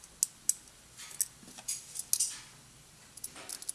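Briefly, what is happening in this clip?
Small metallic clicks and clinks as a titanium framelock folding knife is screwed together by hand with a precision screwdriver.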